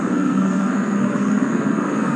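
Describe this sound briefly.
A steady low rumbling drone with hiss and no distinct events. It may be the faint sound the investigators say they hear.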